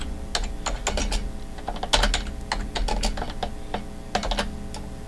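Typing on a computer keyboard: irregular key clicks in quick runs with short pauses between them.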